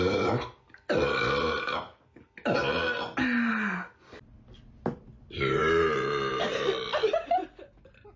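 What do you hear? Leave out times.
Young women belching, one loud burp after another.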